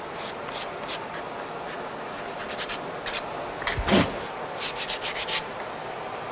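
Wooden spoon being sanded by hand with sandpaper: short rasping strokes in quick runs, rounding off its corners. A single sharp knock about three and a half seconds in.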